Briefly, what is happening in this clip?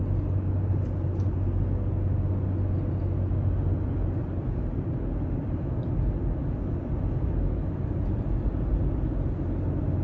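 A car's engine and tyre rumble, heard from inside the cabin while driving along a paved road.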